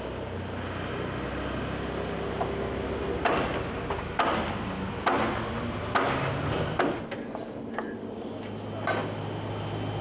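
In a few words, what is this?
hammer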